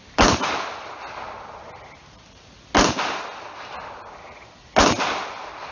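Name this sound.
gunshot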